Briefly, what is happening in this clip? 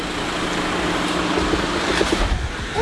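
A Škoda car idling with its air conditioning blowing, a steady hum, heard with the driver's door open.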